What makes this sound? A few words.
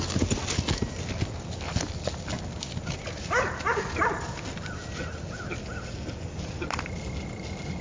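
dog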